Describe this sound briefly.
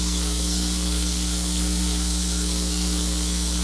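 Steady electrical hum with its overtones under a constant hiss, the recording's background noise during a pause.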